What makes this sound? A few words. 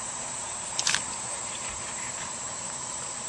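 pliers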